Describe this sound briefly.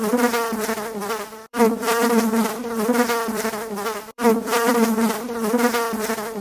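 A buzzing drone with a wavering pitch, like a flying insect's, played as a loop.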